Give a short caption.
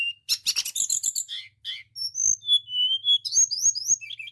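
Caged male blue flycatcher (tledekan) singing a long run of rapid, high whistled phrases, many falling in pitch, with short pauses between bursts.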